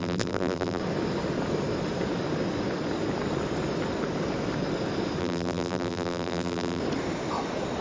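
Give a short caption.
A mountain stream rushing over rocks, a steady even water noise without pauses.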